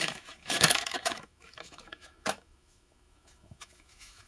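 Paper crinkling and scraping from an old wax-paper card pack and its cardboard cards being handled, in a cluster of short bursts over the first second and a half and once more about two and a half seconds in.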